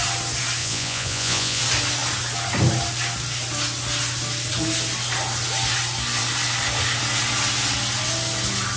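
Handheld shower head spraying water onto a large dog's wet coat, a steady hiss.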